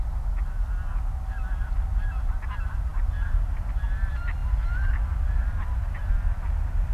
Moorlinse, Berlin Buch - near the pond, ambience
00:19 Moorlinse, Berlin Buch